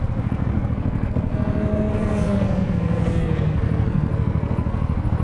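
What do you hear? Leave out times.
Honda Shadow V-twin motorcycle engine running steadily under way, heard from the rider's position.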